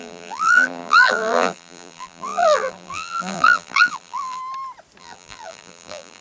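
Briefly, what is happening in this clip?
Young puppies whining and yelping.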